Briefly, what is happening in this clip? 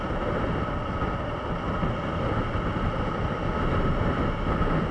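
Steady rush of wind together with the drone of a Honda CBR954RR's inline-four engine cruising at motorway speed, heard from a camera on the moving motorcycle. It grows slightly louder as the bike picks up speed.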